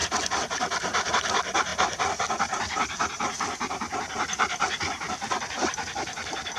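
A dog panting quickly and steadily, tired and hot after a chase through the woods.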